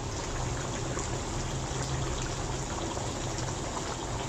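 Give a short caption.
Duck adobo simmering in its sauce in a wok.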